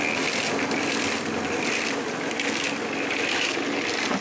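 Loose gravel rattling and scraping as a wheelbarrow load of crushed stone is tipped out, in a string of short rushes over a steady high whine.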